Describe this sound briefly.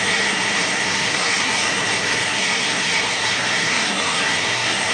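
Heavy diesel engines of Manitowoc crawler cranes running steadily during a heavy lift, a constant hum with a steady whine over it.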